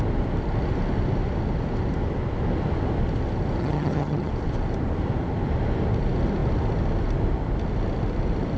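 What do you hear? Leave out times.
Steady road and engine noise heard inside a car cabin while driving on an open highway.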